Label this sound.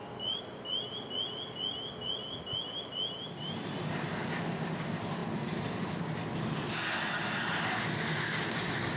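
fire hose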